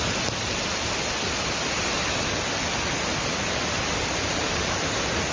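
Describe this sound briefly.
A swollen, fast-flowing flooded river rushing loudly and steadily.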